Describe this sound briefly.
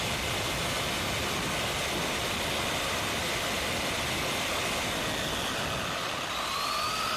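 Steady whine of a WLtoys 144001 electric RC buggy's motor and gears, heard from its onboard camera, with tyre and air noise.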